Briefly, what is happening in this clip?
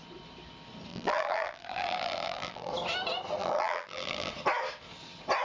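Pit bull alarm-barking and growling at a person outside the window, a territorial warning.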